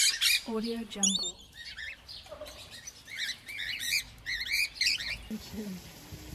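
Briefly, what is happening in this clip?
Parrot calls.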